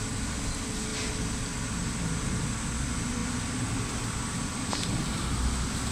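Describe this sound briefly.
Interior ride noise of a city bus on a wet road: a steady low rumble from the drivetrain and tyres, with a few short sharp clicks and knocks from the cabin.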